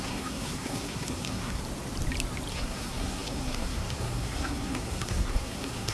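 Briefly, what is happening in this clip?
Shallow stream of water running over grass, a steady trickling wash with many small splashes and drips.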